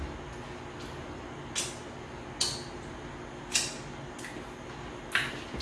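Lip smacks from tasting a creamy mixture off a spoon: about five short, sharp clicks roughly a second apart, over a faint steady hum.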